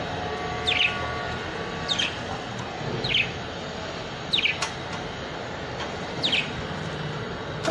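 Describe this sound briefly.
Budgerigars chirping.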